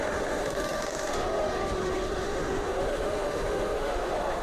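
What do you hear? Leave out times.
Honda Vario 125 scooter's single-cylinder engine running steadily while riding, mixed with wind and road noise on the microphone.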